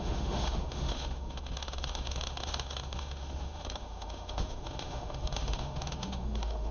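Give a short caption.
Land Rover four-wheel drive on the move, its engine a steady low drone under a continual clatter of knocks and rattles.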